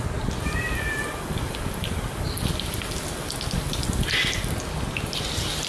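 Crumb-coated potato and quail egg balls frying in hot oil: a steady sizzle with scattered small pops and crackles. A short high-pitched cry sounds about half a second in.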